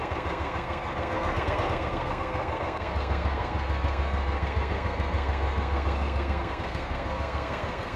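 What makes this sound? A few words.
motorcycle exhaust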